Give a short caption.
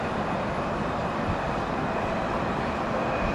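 Jet engines of an Embraer E175 regional airliner landing.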